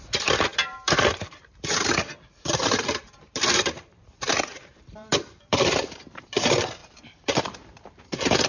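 Steel shovel stabbing and scraping into MOT Type 1 crushed-stone sub-base, a gritty stroke about once a second.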